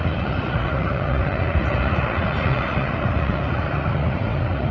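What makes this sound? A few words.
jet engine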